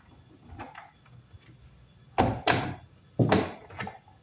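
Handling noise as an exit light fixture is fitted and fastened to an electrical box: a few faint clicks, then four short scraping rattles in quick succession in the second half.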